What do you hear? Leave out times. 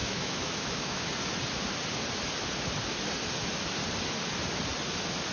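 Aasleagh Falls, a wide waterfall pouring over a rock ledge into a pool, rushing steadily.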